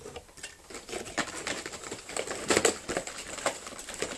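Irregular rustling and clicking as a cardboard advent calendar box and the small cosmetic items inside it are handled and taken out, with a louder clatter a little before three seconds in.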